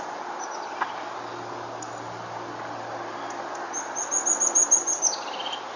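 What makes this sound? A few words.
robin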